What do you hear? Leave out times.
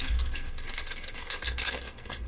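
Hands handling trading-card packaging: a white cardboard box opened, its sealing sticker peeled, and cardboard and paper rustling as cards are pulled out. Scattered clicks and knocks of cases and cardboard on the table, with a couple of dull bumps.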